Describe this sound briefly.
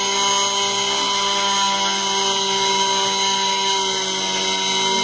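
CNC router spindle running with a steady high whine made of several constant tones while its small end mill carves a relief into wood.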